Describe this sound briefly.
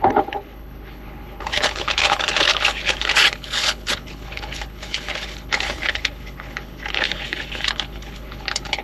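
Food preparation in a small kitchen.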